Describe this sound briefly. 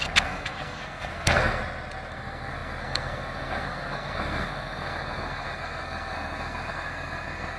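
Valtra tractor's engine running steadily as it drives a timber crane loading logs, with a few sharp cracks and knocks from the wood being handled.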